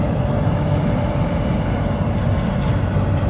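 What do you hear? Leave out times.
Volvo wheel loader with a front-mounted snowblower attachment running steadily while blowing snow into a dump truck: a constant heavy diesel rumble with a steady whine over it.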